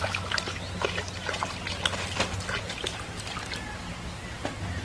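Water splashing in short, irregular bursts as a hooked fish thrashes at the surface of a pond.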